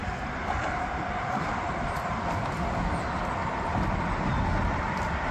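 Steady outdoor rumble of road traffic mixed with wind buffeting the microphone, swelling a little about four seconds in.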